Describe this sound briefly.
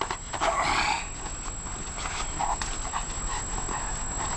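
Sounds from a dog.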